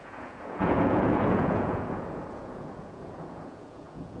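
Thunder: a rumble swells, breaks into a sudden loud crack about a second in, then rolls and dies away over the next few seconds.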